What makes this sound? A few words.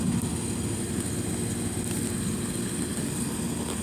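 mechanical hum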